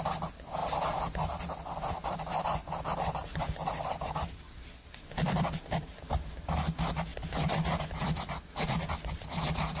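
Coloured pencil scratching on paper in quick, uneven back-and-forth colouring strokes, with a short lull about four and a half seconds in.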